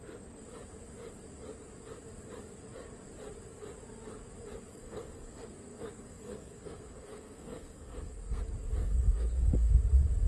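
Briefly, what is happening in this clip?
Honey bees buzzing around an open Langstroth hive, a steady hum throughout.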